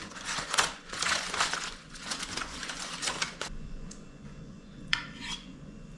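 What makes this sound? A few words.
aluminium foil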